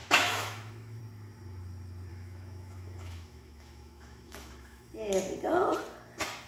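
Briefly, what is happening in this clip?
Duct tape being pulled off the roll in several short bursts, with handling rustles over a low steady hum.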